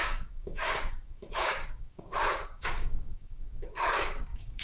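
A small knife blade slitting the plastic wrap along the edges of sealed trading-card boxes: a run of six or so short hissing strokes, roughly one every three-quarters of a second.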